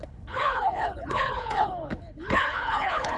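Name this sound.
cheerleaders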